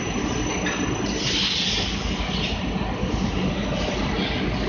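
Steady mechanical din of machinery on a shoe-factory assembly line, with a brief higher hiss about one and a half seconds in.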